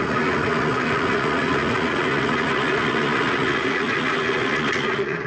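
Small benchtop lathe running steadily with its chuck spinning during a final thread-cutting pass on a small screw, then spinning down near the end.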